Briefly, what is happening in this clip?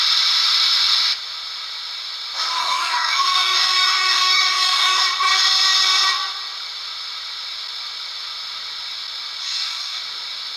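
Sound-equipped Hornby DCC model steam locomotive playing its standing sounds through a small speaker over a steady background hiss.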